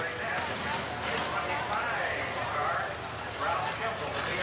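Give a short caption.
Demolition-derby cars' engines running on a dirt track, mixed with a steady hubbub of crowd voices.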